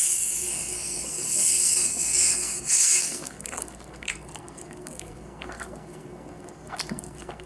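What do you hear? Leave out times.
Plastic cola bottle cap twisted open.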